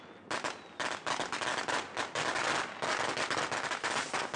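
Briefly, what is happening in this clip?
New Year's Eve fireworks and firecrackers going off.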